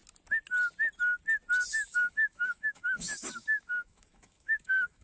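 A person whistling a quick two-note pattern, alternating a higher and a lower note about four times a second, breaking off for a moment and then adding two more notes. Two brief hissing rustles sound in the middle.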